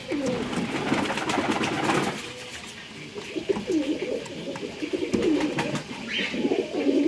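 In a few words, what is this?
pigeon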